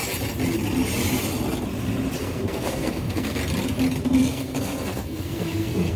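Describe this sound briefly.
CFL Stadler KISS double-deck electric train running on station tracks.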